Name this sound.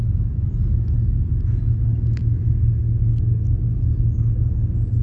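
water tap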